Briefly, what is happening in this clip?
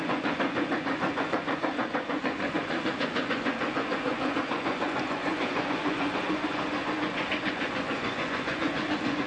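NZR JA class 4-8-2 steam locomotive JA 1275 working hard up a grade, its exhaust beating in a fast, even rhythm.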